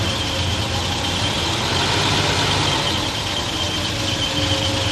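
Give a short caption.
A motor vehicle engine running steadily, a low hum with a faint high whine over it.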